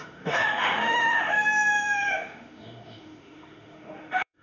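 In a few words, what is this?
cleaver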